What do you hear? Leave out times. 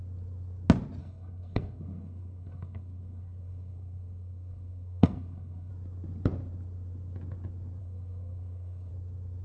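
Aerial firework shells bursting.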